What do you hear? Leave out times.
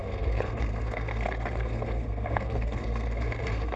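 A Trailmaster 200 XRX's small engine runs steadily as the vehicle moves along a dirt trail, with a heavy low rumble throughout.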